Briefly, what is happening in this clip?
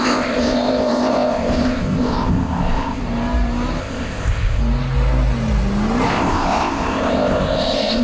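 V8 engine of a C7 Chevrolet Corvette held at high revs while the car does donuts on wet pavement, the revs repeatedly dropping and climbing again.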